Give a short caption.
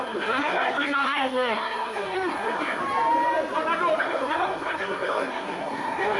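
Crowd chatter: many people talking over one another at once in a packed room, steady throughout.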